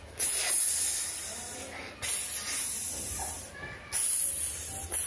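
Snake-like hissing in repeated bursts of one to two seconds each, with brief breaks between.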